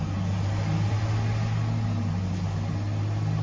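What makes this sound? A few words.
tow truck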